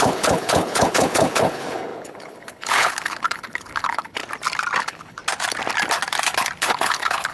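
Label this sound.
rifle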